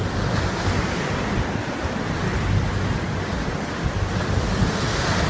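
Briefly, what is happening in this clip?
Rough sea surf.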